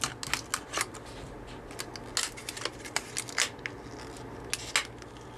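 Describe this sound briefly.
Small hard-plastic cases for laptop memory sticks being handled, their seals cut and their lids pried open: irregular sharp plastic clicks, taps and snaps, coming in quick clusters.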